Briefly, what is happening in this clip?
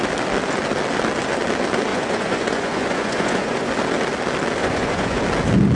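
Heavy rain falling steadily.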